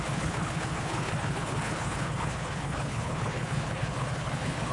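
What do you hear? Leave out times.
Turbocharged V8 of a Brutus IOUS custom car idling steadily with a low rumble, with people talking in the background.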